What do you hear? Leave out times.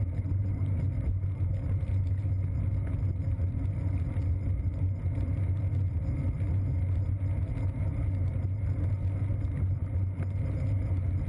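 Steady, loud low rumble of wind and road vibration picked up through a seat-post-mounted GoPro's waterproof housing as the bicycle rolls over wet pavement.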